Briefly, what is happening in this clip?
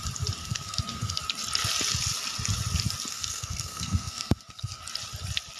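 Cauliflower pakoras deep-frying in hot oil in an iron karahi: a loud sizzle that swells and eases several times, with low rumbles underneath.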